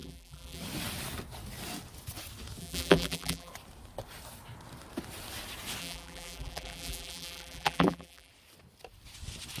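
Snow brush sweeping packed snow off a car, a series of scraping, swishing strokes. Two sharp knocks come in, about two and a half seconds in and again about seven and a half seconds in.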